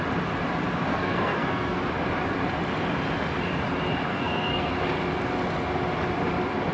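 Steady rumbling noise of tugboat engines working across the harbour water, with a faint high tone for about a second midway.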